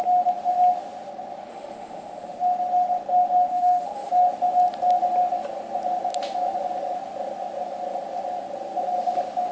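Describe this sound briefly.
Morse code (CW) signal on the 80 m band, heard through a Yaesu FTdx1200 transceiver: a single steady tone keyed on and off in dots and dashes over faint band hiss.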